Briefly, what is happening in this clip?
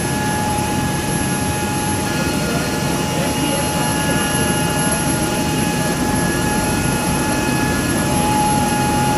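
Steady aircraft machinery drone heard inside a cargo hold: a low rumbling hum with several thin, steady high-pitched whining tones, some of which fade out and come back.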